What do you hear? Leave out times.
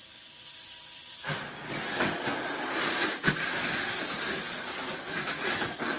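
Two Tamiya Mini 4WD Mach Frame cars racing on a plastic track: a loud, dense whine of small electric motors mixed with a constant clatter and clicking of rollers and wheels against the track walls.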